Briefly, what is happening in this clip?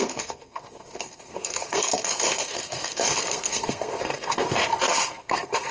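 Hands tearing the plastic shrink-wrap off a cardboard box of football cards and prying the box open.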